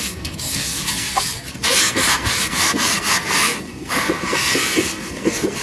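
Wad of paper towel rubbing oil across the hot steel top of a Blackstone griddle in wiping strokes, seasoning the surface. The rubbing is loudest for about two seconds in the middle.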